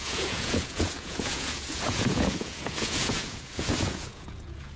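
Plastic trash bags and cardboard rustling and crinkling as they are shifted around inside a dumpster, a loud, uneven rustle with several stronger surges.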